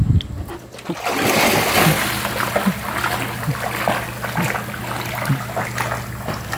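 A German Shepherd entering a swimming pool from its step with a splash about a second in, then swimming steadily, the water sloshing and lapping around it.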